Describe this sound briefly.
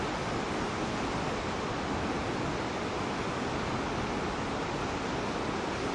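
Steady, unbroken rush of the 90-metre Santa Rosa waterfall on the Santiago River and the churning, turbulent river water at its base.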